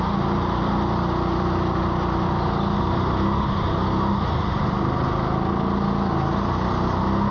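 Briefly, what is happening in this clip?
Indoor rental go-kart's single-cylinder four-stroke petrol engine heard on board, its pitch rising along the straights and dropping into the corners.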